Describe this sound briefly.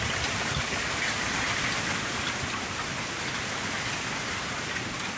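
Gusts of wind rustling the leaves at the top of a bamboo stand.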